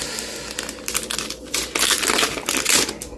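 Foil Pokémon booster pack wrapper crinkling in the hands as it is opened, in several short irregular crinkles.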